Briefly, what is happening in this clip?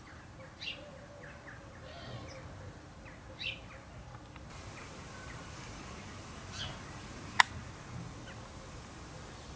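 House sparrows chirping in short, scattered calls.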